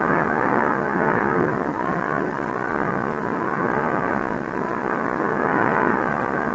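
Blizzard wind blowing hard, a continuous rushing that swells and eases in gusts.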